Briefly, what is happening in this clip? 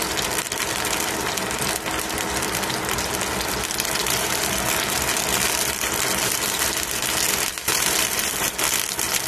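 Chicken wing pieces sizzling as they fry in a stainless steel pan: a steady hiss full of fine crackles and spits, with a steady low hum underneath.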